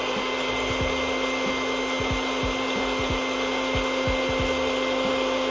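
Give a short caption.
Electric mixer grinder running at a steady pitch, its small stainless-steel jar grinding a wet masala paste of green chillies, whole spices, ginger-garlic and coriander with water.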